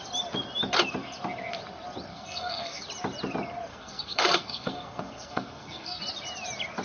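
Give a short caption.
Wild birds chirping and calling in scrub forest over a faint steady drone.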